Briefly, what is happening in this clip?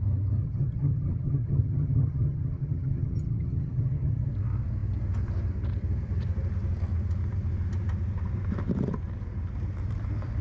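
Modified Jeep Wrangler engine running at low, steady crawling speed as the Jeep climbs over sandstone rock ledges.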